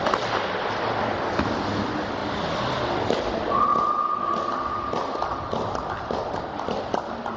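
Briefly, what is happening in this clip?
Ice hockey game sound in a rink: skates scraping, sticks and puck clacking, and spectators' voices and shouts.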